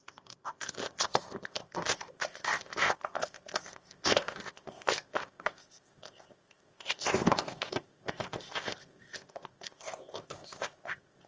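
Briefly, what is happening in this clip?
A trading card pack's crimped paper wrapper being torn open and crinkled by hand: a run of irregular rustles and tearing, a brief pause.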